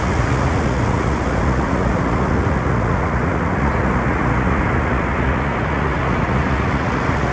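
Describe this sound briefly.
Steady rush of ocean surf breaking offshore and washing up a sandy beach.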